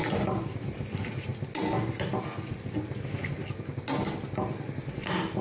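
A steel ladle stirring chopped raw vegetables in a stainless steel pressure cooker: soft rustling and scraping of the vegetables, broken by four sharp clinks of the ladle against the pot.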